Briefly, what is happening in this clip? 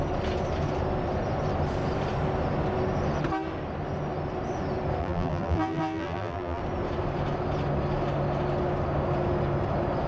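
Converted school bus driving through a road tunnel, heard from inside the cabin: a steady drone of engine and road noise.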